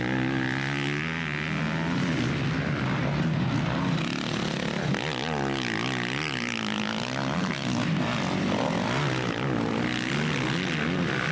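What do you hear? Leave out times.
Several motocross bikes' engines racing, overlapping and continuous, their pitch repeatedly rising and falling as the riders rev through the gears and pass by.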